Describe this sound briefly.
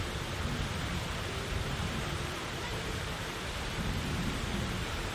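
Fountain water falling and splashing steadily, a continuous rushing hiss with a low rumble beneath it.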